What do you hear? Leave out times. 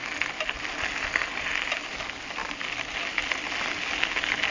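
Bicycle tyres rolling over a dirt and gravel road: a steady crackling crunch.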